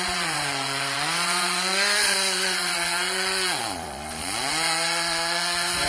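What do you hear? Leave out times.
Chainsaw cutting into a tree, its engine pitch rising and falling as it bogs in the cut and revs back up, with two deep dips.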